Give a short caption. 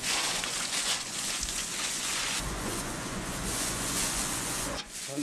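Kitchen cooking sounds: food sizzling in hot oil with a steady hiss, mixed with stirring and knocks of utensils.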